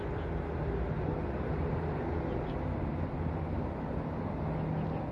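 Steady low hum of a running vehicle engine.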